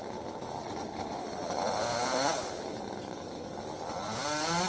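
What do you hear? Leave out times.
Two-stroke chainsaw running loud, revving up and easing off over and over while cutting wood, its engine pitch rising and falling with each cut.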